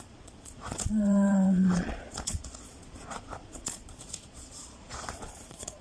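Plastic envelope pages of a ring binder being flipped and handled, with light clicks and rustles. A short, steady hummed 'mmm' from a voice comes about half a second in.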